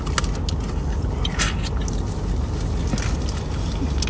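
Eating sounds: clear plastic gloves and a plastic seafood-boil bag crinkling, with chewing and scattered short clicks, over a low steady hum.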